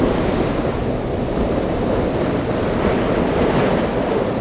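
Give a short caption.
Rough ocean surf breaking and rushing, with wind buffeting the microphone.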